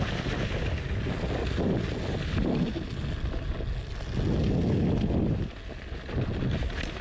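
Dirt bike engine running while riding, mixed with heavy wind buffeting on the camera's microphone. The level swells and drops, with a short dip about six seconds in.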